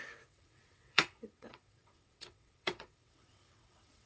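A handful of sharp small clicks and taps from hands handling a small object. The first, about a second in, is the loudest, with several lighter ticks over the next two seconds.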